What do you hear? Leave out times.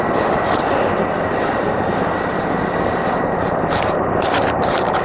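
Steady engine and machinery noise in a ferry's enclosed vehicle deck.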